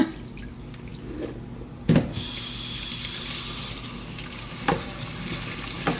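A couple of knocks, then a kitchen faucet is turned on about one and a half seconds in and water runs steadily into a bowl of blueberries in a stainless-steel sink, strongest at first, with a few light knocks of the bowl against the sink.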